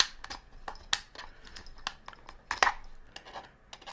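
Irregular plastic clicks and snaps as a flat-head screwdriver pries at the seam of a portable hard drive's plastic enclosure, its case cracking and clips letting go one at a time.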